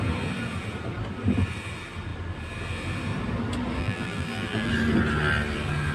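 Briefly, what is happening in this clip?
Howo heavy truck's diesel engine running steadily while driving, heard from inside the cab.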